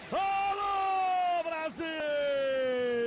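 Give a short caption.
Radio football commentator's drawn-out shouts in a goal call.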